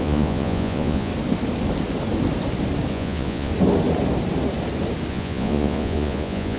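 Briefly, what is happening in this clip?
Steady rain hissing.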